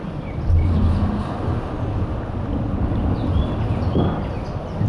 Around Noon on a hot day in a shady spot by the river Tauber. Recorded with an Olympus LS 12 Recorder using the built-in microphones .Recorder was placed underneath the bike-path-bridge. The soft murmur of the river can be heard and numerous birds singing and calling. Bicycles and small motorbikes passing over the bridge. Bikers talking. A local train passing by on the railway next to the river. In the end a person with a dog appears to cool down in the shallow water.